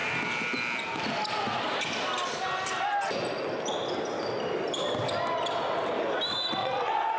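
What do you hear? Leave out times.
Live game sound in a high school gym: a basketball dribbling and bouncing on the hardwood court, with sneakers squeaking and players and spectators calling out and talking all through, echoing in the large hall.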